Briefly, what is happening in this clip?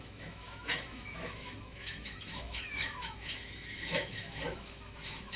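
A fish being scaled by drawing it against an upright bonti blade: a run of quick, uneven scraping strokes of scales on metal.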